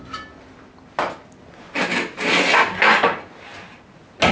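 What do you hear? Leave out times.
Cordless drill driving screws to fix a steel radiator bracket to the wall, in several short bursts.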